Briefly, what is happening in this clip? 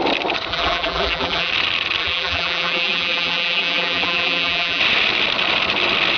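Suzuki DR650's single-cylinder four-stroke engine running while riding, its pitch rising and falling with the throttle.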